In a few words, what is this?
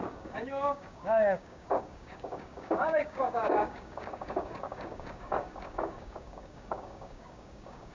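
voices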